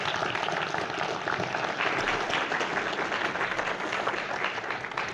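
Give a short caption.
A congregation applauding.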